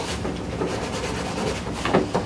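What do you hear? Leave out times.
A marker pen drawn quickly back and forth over a paper plan on an easel to highlight a line: faint, rapid rubbing strokes.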